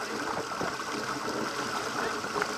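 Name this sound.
water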